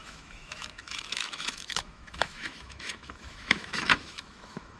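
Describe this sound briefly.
Hands handling small plastic sprayer fittings and paper at a tabletop: scattered light clicks, taps and crinkles.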